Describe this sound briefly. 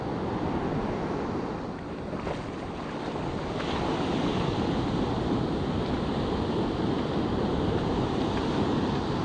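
Ocean surf breaking and washing up the sand in a steady rush of foam, swelling and easing.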